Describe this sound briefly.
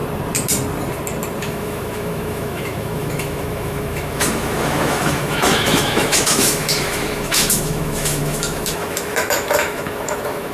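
Irregular light metallic clicks and taps as small engine parts are handled and fitted by hand: the thermostat housing adapter, its bolts and fitting going onto an RB26 engine block. A faint steady hum runs underneath.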